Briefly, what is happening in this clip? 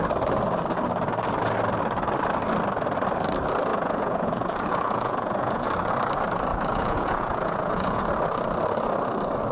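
Skateboard wheels rolling over wooden boardwalk planks: a loud, steady rumble with no break.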